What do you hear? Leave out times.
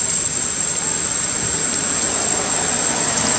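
Outdoor ambience: a steady, high-pitched insect drone over an even background hiss, with a couple of faint clicks.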